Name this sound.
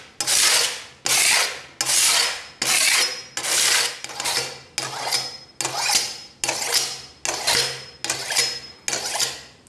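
knife on sandpaper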